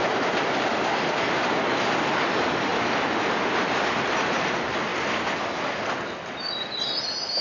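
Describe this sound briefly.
R68A subway train pulling into an elevated station.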